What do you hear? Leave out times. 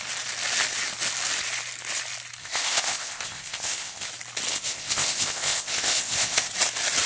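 Thin clear plastic wrapping crinkling and crackling as it is pulled and crumpled by hand to free a pair of sunglasses.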